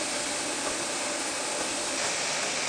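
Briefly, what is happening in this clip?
Steady hiss and hum of an industrial sheet-cutting machine running, with a rotary blade slitting a moving sheet.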